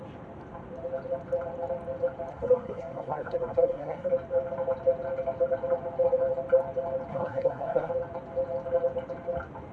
Sound effects > Objects / House appliances
Strange sound coming from a shower drain, sounds kinda scary slowed down. Recorded with my phone.